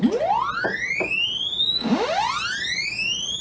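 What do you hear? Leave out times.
Commodore SX-64's SID sound chip playing a waveform test. A steady buzzy tone.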